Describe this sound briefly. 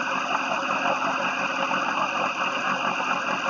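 Atomic 4 inboard gasoline marine engine idling steadily while it cools down.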